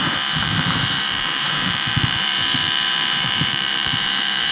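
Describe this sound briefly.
Steady hum made of several fixed high tones, with scattered soft low thumps.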